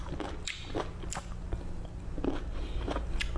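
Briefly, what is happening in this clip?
Close-miked chewing and biting of cherry tomatoes: a run of short, wet crunches and mouth clicks, over a steady low hum.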